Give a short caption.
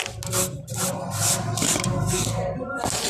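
Hands working loose potting mix into thin disposable plastic cups and a plastic tray: irregular crinkling, rustling and clicking of the thin plastic, with scattered scraping of the mix.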